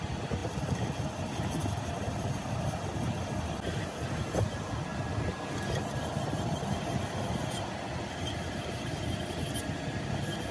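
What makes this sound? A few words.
lathe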